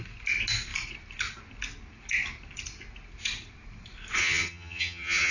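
Close-up mouth sounds of eating shellfish: wet smacks and chewing while meat and broth are sucked from a shell, ending in two longer slurps.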